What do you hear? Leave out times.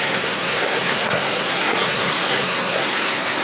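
Steady outdoor background hiss, with a few faint soft clicks scattered through it.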